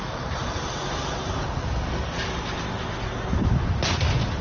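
Semi-truck pulling a long oversize trailer carrying a wind-turbine blade slowly past, its engine and running gear giving a steady low rumble, with a single sharp bang about four seconds in.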